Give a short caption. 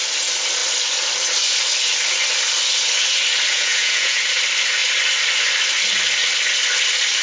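Cornstarch-coated chicken slices frying in hot oil in a wok.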